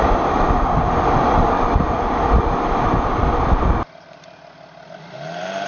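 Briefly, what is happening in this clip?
2016 Audi Q7 3.0 TDI's V6 diesel accelerating hard in several separate runs, its engine note rising and dropping back at each upshift.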